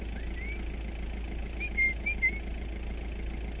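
A small bird calling: one short rising chirp near the start, then about four short high notes about two seconds in, over a steady low rumble.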